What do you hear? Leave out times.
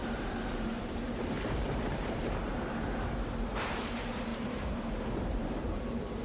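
Dramatic soundtrack effects: a loud, dense wash of noise with a low steady hum.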